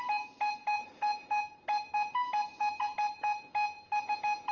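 Nokta Makro Legend metal detector (v1.10 software) beeping as its coil is swept back and forth over a lead musket ball. It gives a quick run of short tones, about four a second, mostly at one pitch with a few a little higher. This is a non-iron target response, a signal to dig.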